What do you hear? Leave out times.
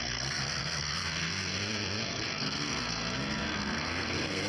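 Several 500cc motocross bikes of different model years revving as they climb out of a dip on a dirt track.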